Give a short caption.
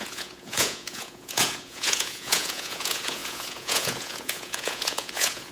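Paper being crumpled and handled, crinkling, with about six sharp crackles at uneven spacing.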